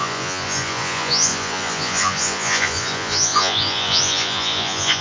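Birds chirping faintly, a scatter of short, quick rising calls over a steady outdoor hiss.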